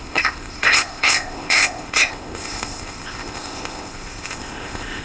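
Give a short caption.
Metal turner scraping and clinking against a ceramic plate and a steel griddle as mixed vegetables are pushed onto frying rice, about eight sharp strokes, some ringing briefly.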